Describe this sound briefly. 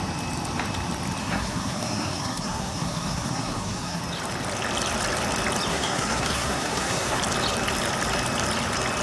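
Water pouring steadily from PVC outlet pipes and splashing into a fish-farm tank.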